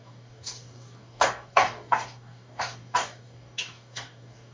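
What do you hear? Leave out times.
Kitchen clatter: items and containers knocked, set down and handled on a counter and in a cupboard, with irregular knocks and clicks, busiest in two flurries, over a steady low hum.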